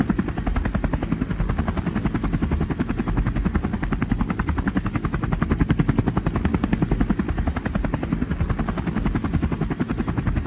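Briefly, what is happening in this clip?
Robinson R44 Clipper II helicopter in flight, heard from inside the cabin: steady rotor and engine noise with a rapid, even beat from the blades.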